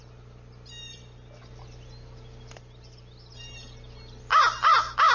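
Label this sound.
crow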